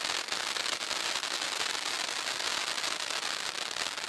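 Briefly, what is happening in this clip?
Ground fountain firework spraying sparks with a steady dense crackling hiss.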